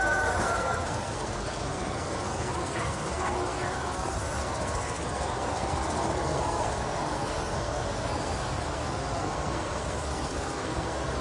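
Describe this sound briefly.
Meadow nature ambience: a steady soft outdoor hiss.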